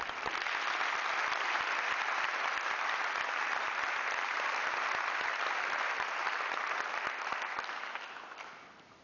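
Audience applauding, starting at once, holding steady for about eight seconds, then dying away near the end.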